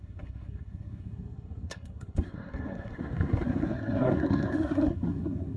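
A steady low pulsing rumble, like an engine idling, runs throughout. A sharp click comes near the middle, followed by a louder rushing hum for about two and a half seconds.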